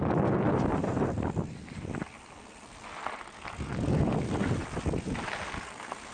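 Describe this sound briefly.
Mountain bike riding fast down a dirt trail: wind buffeting the microphone over the rolling of knobby tyres on dirt and gravel, with scattered clicks and rattles from the bike.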